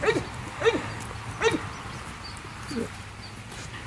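Four faint, short animal sounds, spaced about half a second to a second apart, over a low background hum.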